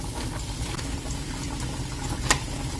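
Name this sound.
frying pan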